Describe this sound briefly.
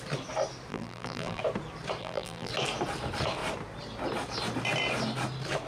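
Irregular crisp snaps of a knife cutting through fresh cucumbers as their ends are trimmed, with chickens clucking.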